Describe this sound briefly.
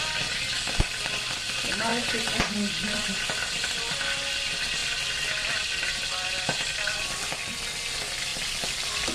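Hot oil sizzling steadily in a stainless steel wok while food is stirred with a metal spatula, with a few sharp clicks of the spatula against the wok.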